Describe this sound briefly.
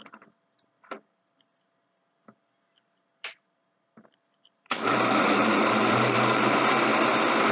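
Indian mixer grinder (mixie) grinding ginger, garlic, tomato, onion and whole spices into a wet masala paste. A few clicks and knocks from setting the jar on the base come first.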